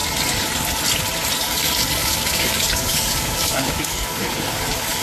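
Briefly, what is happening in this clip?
Water running and splashing steadily onto a wet dog's coat and a tiled floor during a bath, with a steady hum underneath.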